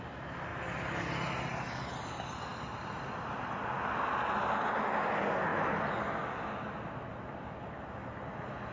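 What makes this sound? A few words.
ambient noise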